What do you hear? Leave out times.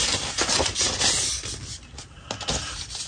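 Sheets of paper being handled and folded, rustling and rubbing.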